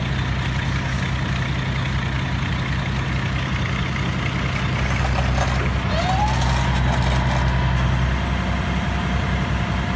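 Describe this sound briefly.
Heavy diesel truck engines running: first loud and hard.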